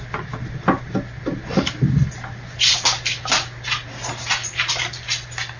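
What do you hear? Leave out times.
Small clicks and taps of a screwdriver backing out the forearm screw of a Daisy 922 air rifle, and of the rifle's parts being handled.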